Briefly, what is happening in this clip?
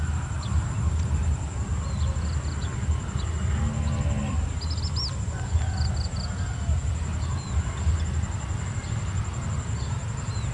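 Insects in a grassy field keeping up a steady high-pitched buzz.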